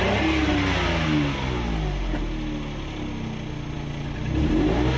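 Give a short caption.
Vauxhall Corsa B engine heard at the tailpipe through an aftermarket stainless steel exhaust tip.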